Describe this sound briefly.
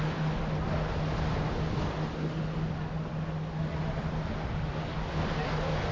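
Seaside ambience: an even wash of surf and wind noise, with a steady low hum running under it.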